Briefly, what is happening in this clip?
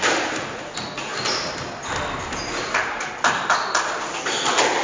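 Squash court sounds: rubber-soled court shoes squeaking on the hardwood floor, and sharp knocks ringing off the court walls.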